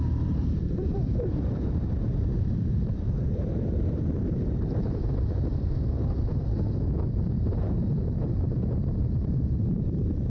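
Wind rushing over an action camera's microphone on a moving motorcycle, with the bike's engine running steadily underneath.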